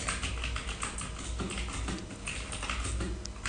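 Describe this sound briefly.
Typing on a computer keyboard: a fast run of keystroke clicks, broken by a couple of short pauses.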